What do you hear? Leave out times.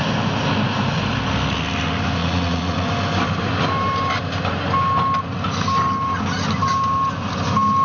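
John Deere 330C LC hydraulic excavator's diesel engine running steadily under load while digging.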